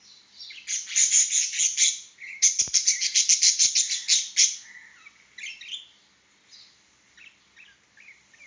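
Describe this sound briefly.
Budgerigars chirping and chattering: scattered short high chirps.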